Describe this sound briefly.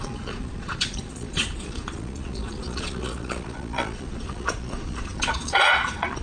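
Close-miked eating sounds of a person chewing boiled cuttlefish: soft wet chewing with scattered lip smacks and clicks.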